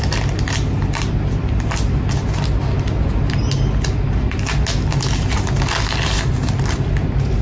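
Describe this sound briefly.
Crinkling and rustling of a thin plastic packaging bag handled and opened by gloved hands, in scattered sharp crackles over a steady low hum.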